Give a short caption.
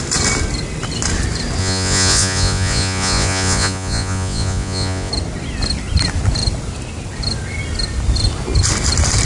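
Dry leaf litter rustling in short bursts as a cat moves through it.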